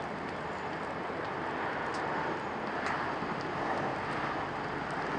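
Semi-truck fire burning, with scattered faint crackles and pops over a steady rushing noise.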